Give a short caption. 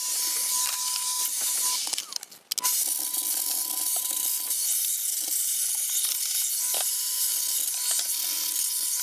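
Quick clicks and rattles of computer parts being handled.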